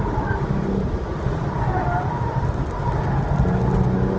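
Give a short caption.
Porsche 911 Targa's flat-six engine running hard on track at about 4,000 to 5,200 rpm, its pitch rising and falling again and again through gears and corners, over heavy road and wind noise.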